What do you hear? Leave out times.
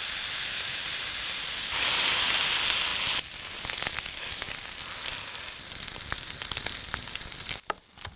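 Wagyu ribeye steak sizzling as it sears in a hot frying pan: a steady hiss of frying fat.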